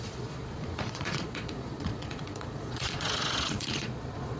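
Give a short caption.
Scattered light clicks and taps from a cat's paws and claws on a wooden floor and against a toy mouse.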